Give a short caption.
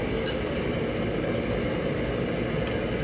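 Steady noise of a commercial gas wok range running, under a metal ladle stirring and scraping thick chicken curry in a steel wok.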